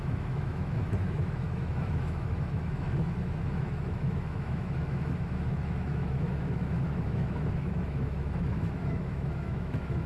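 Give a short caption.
Track speeder (railroad motor car) running along the rails, heard from inside its cab: a steady, loud low engine-and-wheel drone.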